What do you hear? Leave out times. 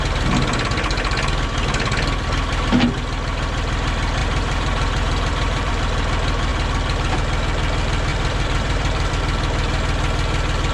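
Massey Ferguson loader tractor's engine running steadily, its note dipping briefly a few times as the loader hydraulics are worked against the newly fitted diverter valve.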